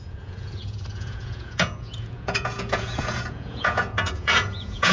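Metal log grate clanking and clinking against the steel firebox of a propane-tank wood stove as it is set back in place: a string of sharp knocks starting about one and a half seconds in, the loudest near the end.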